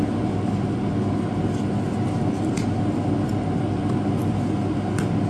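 Baseball trading cards being flipped through by hand: a few faint clicks of card stock, one about two and a half seconds in and another near the end, over a steady low room hum.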